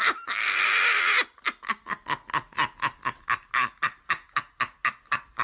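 A woman's voice: a long scream for about a second and a half, then a fast, even run of short yelps, about five a second.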